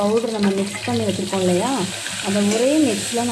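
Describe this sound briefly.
A metal wire whisk stirring round and round a steel bowl of hot liquid, scraping the bowl with a repeating rhythm of strokes over a steady sizzle.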